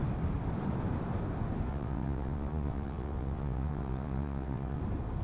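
A motorcycle being ridden: steady wind rush over the microphone with the engine running underneath.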